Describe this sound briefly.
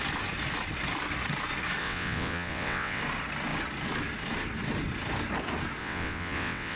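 Volvo Penta diesel engine running steadily at idle, with an even, regular pulse.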